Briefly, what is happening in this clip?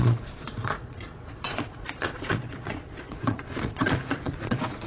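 Irregular plastic clicks, taps and knocks of hands working the inner panel and fan cover of a refrigerator's freezer compartment.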